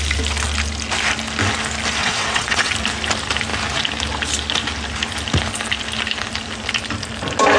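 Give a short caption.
Frying sizzle and crackle in a pan around a foil packet, slowly dying down, with a few sharp knocks of a cooking utensil against the pan.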